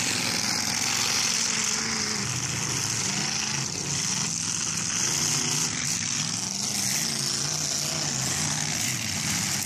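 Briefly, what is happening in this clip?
Engines of several demolition derby cars revving up and down over and over, overlapping one another as the cars drive and ram in the mud.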